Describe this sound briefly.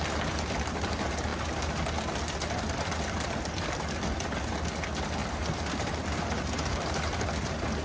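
A fishing boat's engine running with a steady low hum under a constant rush of spraying and splashing water.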